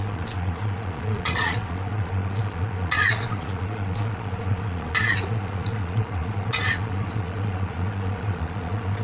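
Metal spatula scraping and clinking against a wok while basting a whole chicken with hot soy-sauce braising liquid, which sizzles softly. Four sharper scrapes come about a second and a half apart over a steady low hum.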